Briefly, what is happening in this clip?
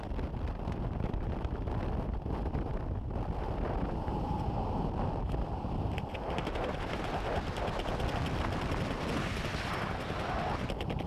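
Freefall wind rushing hard over the camera's microphone as one loud, steady roar.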